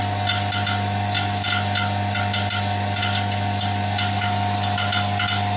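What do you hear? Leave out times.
Electric rotary vane vacuum pump running steadily with a loud low hum after being switched on, pumping down the fusor's glass vacuum chamber.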